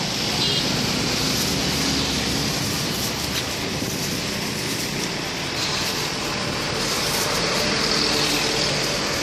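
Steady street traffic noise with a low engine hum, starting abruptly after a brief silence.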